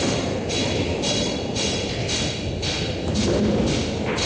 This is the sound from library of Hindu college, University of Delhi. It has sounds like paper flipping, whisperings and also small sound of a construction work going on in nearby building.
people, sound, library, college-library, field-recording, voice, atmosphere, speech, university, ambience, Hindu-College